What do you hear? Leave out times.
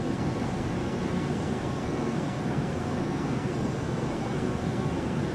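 Route bus engine heard from inside the cabin, running steadily at idle.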